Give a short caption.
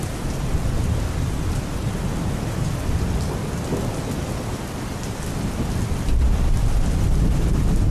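Heavy rain falling steadily.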